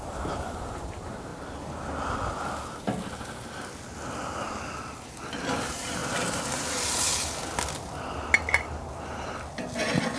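Tuna steaks sizzling faintly on a hot cast-iron grill grate. The sizzle swells for a couple of seconds past the middle, and a few sharp clicks of metal tongs and spatula against the grate follow as a steak is lifted off.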